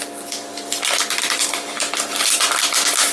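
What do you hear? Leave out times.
A plastic phone case and its clear plastic sleeve being handled: irregular clicks, taps and crinkling.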